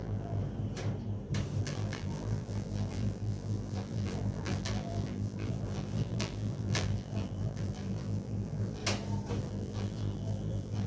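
Whiteboard eraser rubbing and knocking against the board in short, irregular strokes, over a steady low hum.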